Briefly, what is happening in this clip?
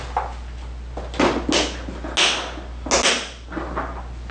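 Clear plastic compartment organizer box being handled and rummaged through: an irregular string of sharp plastic clicks and knocks.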